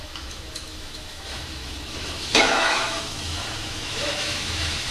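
Grated raw mango and fish roe frying in oil in a non-stick pan, sizzling while a flat metal spatula stirs and scrapes through them. One louder stroke of the spatula comes about two and a half seconds in.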